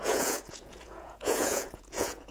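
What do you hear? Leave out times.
Instant noodles in broth being slurped in several loud, noisy bursts, with wet chewing and mouth clicks in between.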